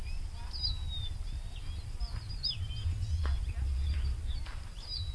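Several small songbirds chirping and calling, short high whistled notes and down-slurred chirps coming every second or so, over a steady low rumble.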